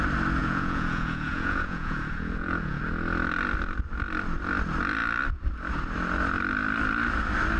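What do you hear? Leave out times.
450cc motocross bike engine, heard onboard while riding, revving up and easing off over and over, with several brief dips in the engine note.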